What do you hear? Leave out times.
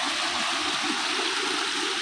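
A small stream running and splashing down low cascades over mossy rocks, a steady rushing of water.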